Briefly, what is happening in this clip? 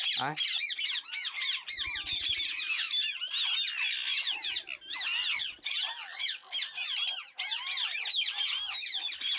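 A flock of Indian ringneck parakeets squawking and chattering nonstop, many shrill calls overlapping.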